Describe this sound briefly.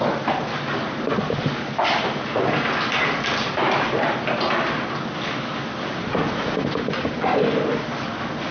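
Classroom handling noise: sheets of paper rustling as worksheets are handed out, with scattered clicks and knocks from desks and chairs.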